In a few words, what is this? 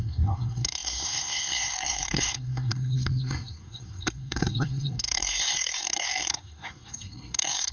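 fishing reel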